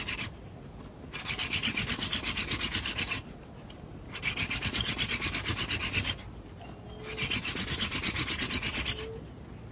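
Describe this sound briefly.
Hand-drill friction fire.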